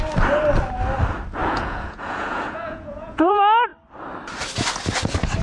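A person running on a dirt path, breathing hard, with footfalls and rustling. About three and a half seconds in comes a short, loud, wavering vocal cry, then a moment of near quiet before the running noise picks up again.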